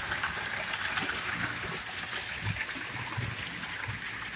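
Model trains running on the layout track: a faint steady whir and rattle of the wheels and motors, with a few light clicks.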